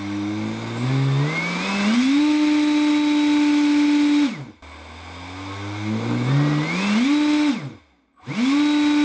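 Brushless motor spinning a 3D-printed PLA ducted-fan blade to about 50,000 RPM, a high-speed stress test. It spins up with a whine rising steeply in pitch, holds a steady high whine for a couple of seconds, then cuts off. It spins up again, gives a short rising-and-falling burst, and settles into another steady whine near the end.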